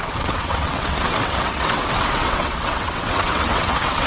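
Steady rushing noise of skis sliding over packed, groomed snow, with wind buffeting the microphone as a low rumble.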